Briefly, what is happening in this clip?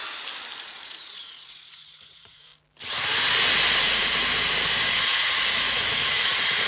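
Cordless drill faintly whirring as it drills out the rivets of a plastic-cased circuit breaker, running in several stretches that each start abruptly and end in a falling whine as the motor winds down.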